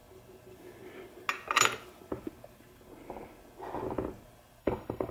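Metal hand tool clinks as a backup light switch is threaded into a T5 transmission case and tightened with a wrench: a few short clicks and rubs, the loudest a sharp clink about one and a half seconds in.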